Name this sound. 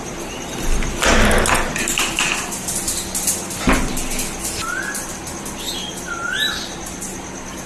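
bird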